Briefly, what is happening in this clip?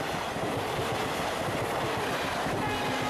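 EMD GT46PAC (WDP-4) diesel locomotive honking its air horn: one long blast.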